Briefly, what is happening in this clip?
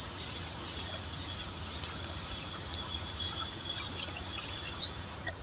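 Steady high-pitched drone of an insect chorus.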